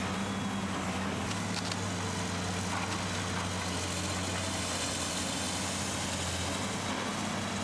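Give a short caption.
Caterpillar 330B L excavator's six-cylinder diesel engine running steadily with a low, even drone while the hydraulics work the sorting grab.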